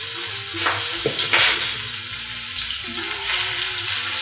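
Chopped leeks sizzling in hot cooking oil in a frying pan while being stirred, a steady frying hiss with a sharp clatter of the utensil about one and a half seconds in.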